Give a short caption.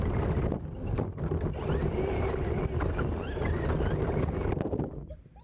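Traxxas Slash RC truck driving across long grass, its motor and drivetrain whine rising and falling with the throttle over a dense low rumble.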